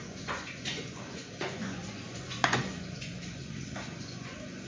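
A few light taps and clicks of a plastic spoon against a plate while salt is spooned out, the loudest about two and a half seconds in, over a steady low hum.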